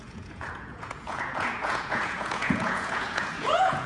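A group of people clapping, starting about half a second in and building to full applause. A voice rises over it near the end.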